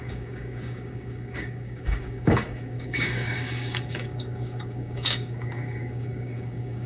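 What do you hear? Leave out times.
Kitchen containers and utensils being handled, making light knocks and clinks.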